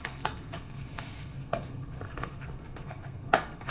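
Trading card packs and cards being handled: soft rustles and light clicks, with two sharper clicks near the end.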